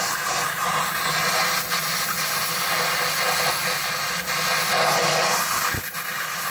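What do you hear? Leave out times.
Gas torch flame running turned up high, a steady loud hiss, melting platinum in a ceramic crucible.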